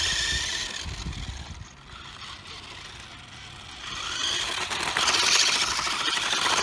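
Small electric RC off-road truck at full throttle: motor and gear whine with tyre noise on coarse asphalt, fading as it speeds away, then growing louder again as it drives back and passes close by near the end.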